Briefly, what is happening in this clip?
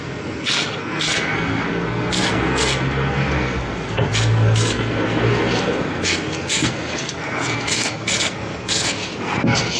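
Aerosol can of yellow brake-caliper paint sprayed in many short hissing bursts, with some metallic rattling and clinking from the can.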